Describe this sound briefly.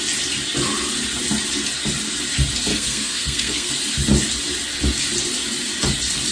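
Bathroom faucet running steadily into a sink while a face is rinsed with handfuls of water, with a few short splashes standing out over the running water.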